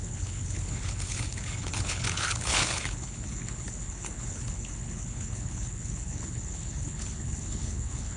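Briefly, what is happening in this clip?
A steady, high-pitched chorus of insects droning in the forest.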